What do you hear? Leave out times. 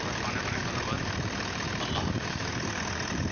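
Toyota Land Cruiser's 4.5-litre V8 D-4D turbo-diesel engine idling steadily with the bonnet up, running on fresh oil and a new oil filter.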